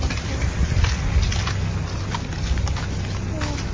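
Footsteps and scattered light knocks of people walking, over a steady low rumble of wind and handling noise on a handheld phone's microphone.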